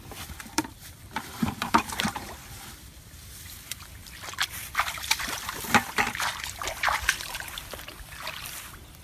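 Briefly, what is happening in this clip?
Hands splashing and sloshing in a shallow muddy puddle while feeling for fish, in irregular bursts of wet slaps and sloshes.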